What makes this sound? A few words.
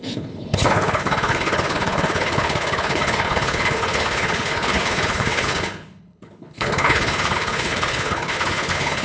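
rivet hammer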